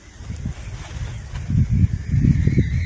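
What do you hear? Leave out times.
Wind gusting against the microphone in uneven rumbling blasts.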